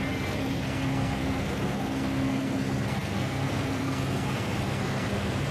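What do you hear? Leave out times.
Steady drone of running machinery, a low hum over a broad rushing noise, with no clear starts or stops.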